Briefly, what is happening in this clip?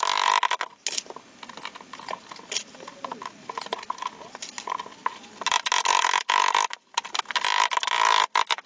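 Small glass mosaic tiles clicking and clattering as they are handled and pressed into the thinset.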